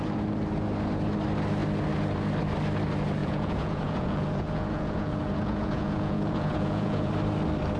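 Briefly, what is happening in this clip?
Mini jet boat's engine running steadily at cruising speed, with water rushing past the hull close by.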